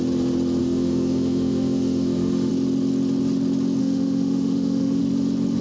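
The 200 cc engine of a small enclosed-cab vehicle running steadily under way, heard from inside the cab as an even, unchanging drone.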